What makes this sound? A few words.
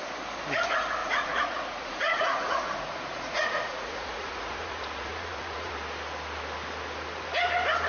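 dog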